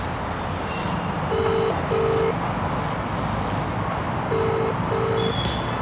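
Mobile phone ringback tone heard through the phone's speaker while a call rings out unanswered: two double rings, each two short low beeps, about three seconds apart. Steady outdoor background noise runs underneath.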